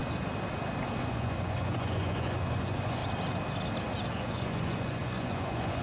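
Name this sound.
ambience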